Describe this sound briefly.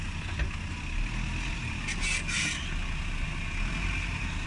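Off-road 4x4's engine running steadily at low revs while the vehicle is eased into position on a dirt track.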